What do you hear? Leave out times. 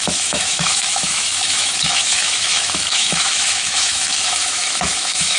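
Onions, green chillies and ginger-garlic paste sizzling in hot oil in a frying pan while being stirred with a spatula, as they roast.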